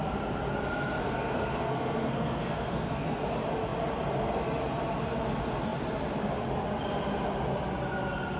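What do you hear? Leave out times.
TTC Bombardier T1 subway train running at the station platform.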